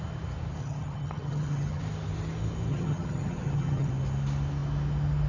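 A vehicle engine running with a low, steady hum; its pitch rises about one and a half seconds in and then holds.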